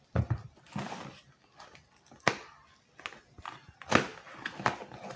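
Cardboard product box being cut open with scissors and handled: irregular snips, scrapes and taps of blades and hands on cardboard, the loudest scrape a little after three and a half seconds in.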